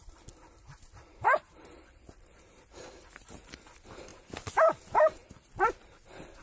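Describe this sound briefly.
Tracking dog barking at a wild boar it has brought to bay in the brush.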